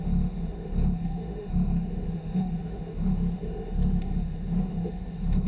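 Lancia Delta Integrale's turbocharged four-cylinder engine running at a steady low idle, its note pulsing unevenly.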